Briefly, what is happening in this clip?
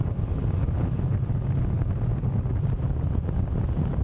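Snowmobile engine running steadily as the machine travels over the snow, heard from on board.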